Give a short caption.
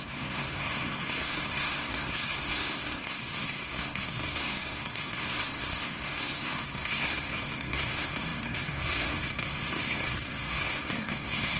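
Electric arc welding: a loud, steady crackle and sizzle from the welding arc as a continuous bead is laid, starting abruptly as the arc is struck.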